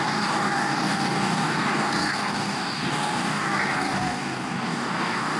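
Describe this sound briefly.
Several go-kart engines running around the track. The sound swells as karts pass close and fades as they draw away, several times over, with the engine pitch rising and falling as the drivers work the throttle.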